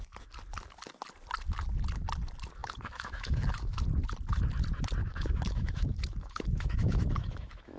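Brittany dogs drinking from a squeeze water bottle: quick wet laps and slurps in a rapid run, over a low rumbling noise that swells in the middle and fades near the end.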